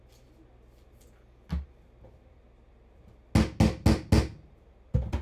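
Trading cards being tapped down on the table mat: a single knock about two seconds in, a quick run of four sharp taps a little later, then two more near the end.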